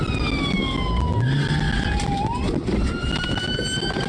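Police siren wailing: its pitch falls slowly, sweeps back up a little over halfway through and climbs again, over a low rumble of engine and road noise.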